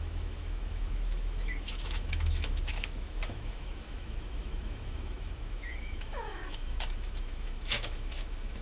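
Kittens mewing: a couple of short high mews and one falling mew about six and a half seconds in, with scattered sharp taps as they paw at the window glass.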